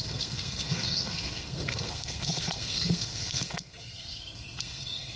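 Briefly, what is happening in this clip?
Outdoor animal ambience: many short, high, rising bird chirps repeat throughout.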